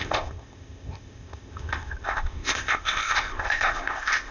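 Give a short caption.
Die-cast toy cars being handled: irregular light clicks and clatter of small hard parts.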